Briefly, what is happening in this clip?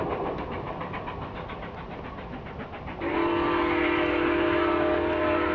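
The rumble and clickety-clack of a passing train fade away.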